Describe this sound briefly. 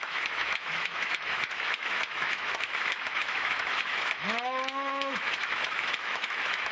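Large theatre audience applauding steadily.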